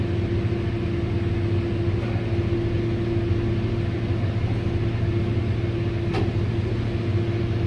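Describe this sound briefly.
Tower crane machinery heard from inside the operator's cab: a steady hum with a constant mid-pitched tone while the crane carries a suspended roof cassette, with a few faint clicks.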